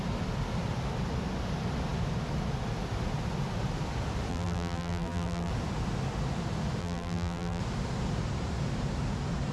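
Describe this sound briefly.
Steady noise of a vehicle on the move: a constant low rumble with an even hiss above it, unchanging throughout.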